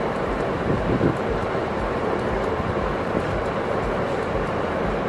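Steady background rumble and hiss with a faint low pulsing, and a small knock about a second in.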